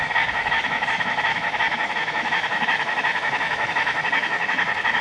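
Sound-equipped H0-scale model steam locomotive running at high speed, its sound system giving a steady rush of steam exhaust.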